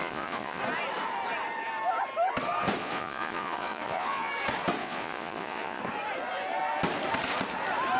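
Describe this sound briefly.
Aerial fireworks bursting.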